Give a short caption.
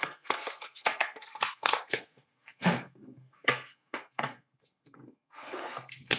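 Hockey card packaging being opened and handled.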